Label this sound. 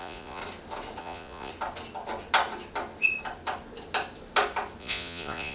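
bandsaw cover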